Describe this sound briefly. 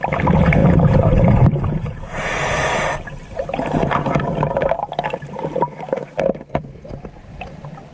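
A snorkeler's heavy breathing through a snorkel, heard underwater.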